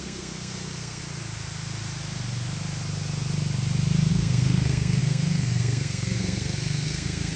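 A motor vehicle's engine rumbling low and close, growing louder to a peak around the middle and easing off near the end.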